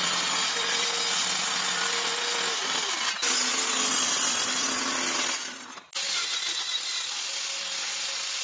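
Corded circular saw running and cutting through a plywood sheet, with a steady motor whine and a brief break about three seconds in. It winds down about six seconds in. A second steady power-tool run follows, from an electric drill mounted in a drill-press stand, and it fades out near the end.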